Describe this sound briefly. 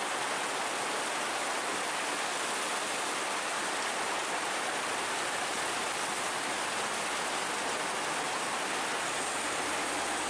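Heavy tropical downpour: a dense, steady hiss of rain falling on a wet road and running water.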